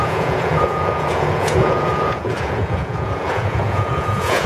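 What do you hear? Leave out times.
Heavy demolition machinery running.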